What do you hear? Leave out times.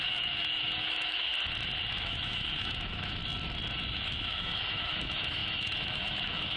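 Airbus A330-300's twin turbofan engines running at taxi power, a steady whine over a low rumble.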